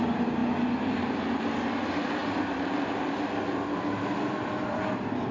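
Engines of a field of race trucks running on a short oval. A loud, steady drone whose pitch rises slightly near the end.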